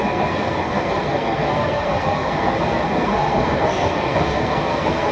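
Steady running noise of a passenger train heard from on board, its wheels rumbling along the rails at speed.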